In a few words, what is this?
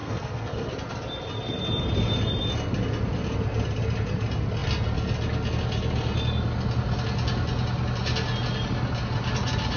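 tractor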